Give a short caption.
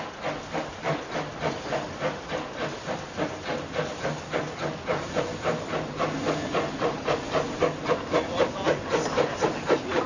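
Small steam saddle-tank locomotive hauling a goods train past.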